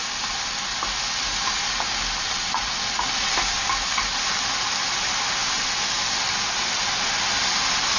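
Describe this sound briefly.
Sliced pork sizzling in a small pan over a gas stove, stirred with chopsticks that click against the pan now and then.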